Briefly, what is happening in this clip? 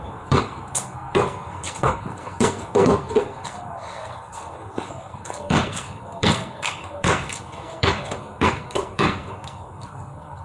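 A basketball banging off the backboard of a portable hoop and bouncing, over and over: a string of sharp thuds, some in quick runs of bounces that die away.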